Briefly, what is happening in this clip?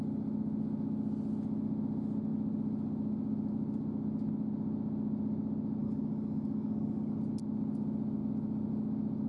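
Inside the passenger saloon of a Class 158 diesel multiple unit at speed: a steady, loud drone from the underfloor diesel engine and the wheels running on the track, with a constant low hum throughout.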